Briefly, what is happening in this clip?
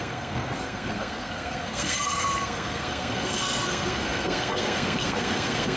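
Omi Railway 820-series electric train running into the platform, its wheels clacking over rail joints over a steady whine.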